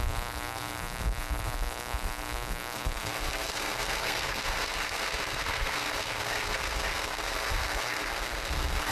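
Crowd applauding, beginning about two and a half seconds in and tapering off near the end, over a steady electrical hum and a low rumble.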